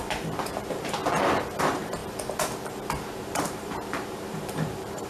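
Irregular small clicks, taps and rustles of small objects being handled close to the microphone, over a faint steady electrical hum.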